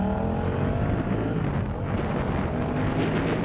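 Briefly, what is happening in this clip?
Yamaha FZ-07's 689 cc parallel-twin engine pulling away.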